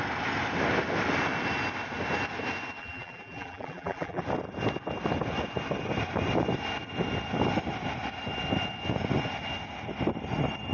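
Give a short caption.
A string of tank wagons rolls past with the wheels clattering over the rail joints. An SM42 diesel-electric shunting locomotive follows, its diesel engine running steadily as it passes.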